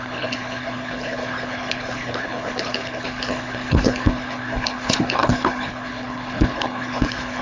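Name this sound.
knock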